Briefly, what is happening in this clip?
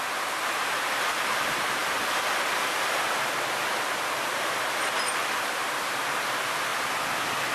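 Heavy rain pouring down on roofs and pavement: a loud, steady hiss, with water streaming off the roof edges.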